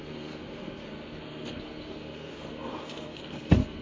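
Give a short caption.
Snow shovel pushing and scraping snow across a snow-covered roof.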